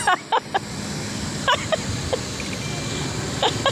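Busy street ambience: a steady traffic hum, with a few short voice sounds at the start, about two seconds in, and near the end.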